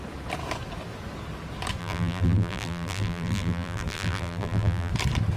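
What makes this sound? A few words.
rooster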